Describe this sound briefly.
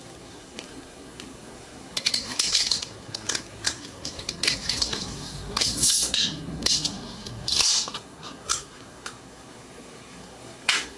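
A drink can being handled and its pull tab cracked open: a run of sharp clicks, scrapes and taps with short hisses.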